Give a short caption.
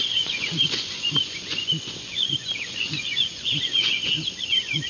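Outdoor field ambience.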